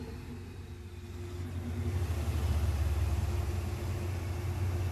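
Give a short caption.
Supercharged 5.4-litre V8 of a Ford F-150 SVT Lightning settling back to idle right after a throttle blip for the supercharger whine.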